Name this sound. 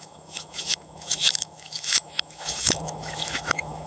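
slime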